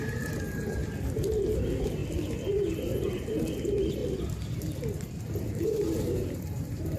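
A flock of Sherazi fancy pigeons cooing, several separate coos overlapping one another.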